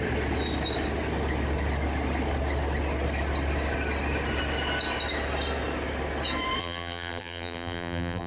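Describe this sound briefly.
Class 150 Sprinter diesel multiple unit arriving.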